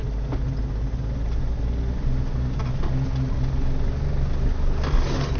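Jeep Wrangler TJ engine running low and steady as it crawls along an off-road trail in low gear, with a few scattered knocks and a brief scraping noise about five seconds in.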